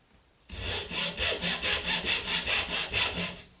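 Hand backsaw cutting into a wooden board: a quick, even run of saw strokes that starts under a second in and stops just before the end.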